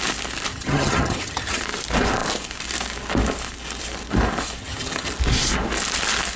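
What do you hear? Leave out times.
Dyed gym chalk crunching and crumbling in a run of irregular, powdery crunches, with a few sharper cracks standing out.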